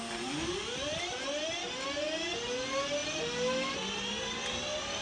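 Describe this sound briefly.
Class 323 electric multiple unit pulling away, its traction inverters whining in a series of rising pitch steps as it gathers speed, over a low rumble of wheels on rail.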